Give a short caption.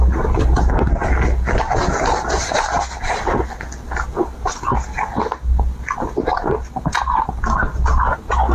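Close-miked biting and chewing of ice chunks coated in green powder: a continuous, irregular run of sharp crunches and cracks, with a steady low hum underneath.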